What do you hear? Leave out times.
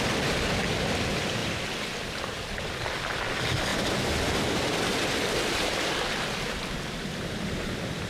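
Water rushing and splashing in a reef aquarium, its surface churned by the tank's circulation pumps.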